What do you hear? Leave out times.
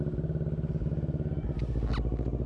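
CFMoto NK400's parallel-twin engine running steadily through a newly fitted Akrapovič muffler on a twisted elbow pipe with resonator.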